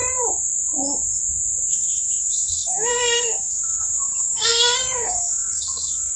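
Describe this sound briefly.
Kittens mewing in high calls that rise and fall.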